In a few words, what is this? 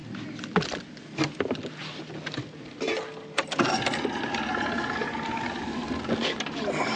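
outboard motor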